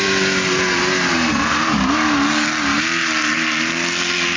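Off-road race vehicle's engine running hard at high revs as it passes close at speed. The pitch dips briefly twice about a second and a half to two seconds in, again near the end, and then climbs back, over a steady hiss.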